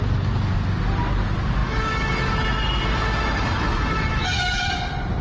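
Road traffic with vehicle horns honking. One horn is held for a couple of seconds from about one and a half seconds in, then a shorter, louder horn blast comes near the end, over the steady low rumble of engines.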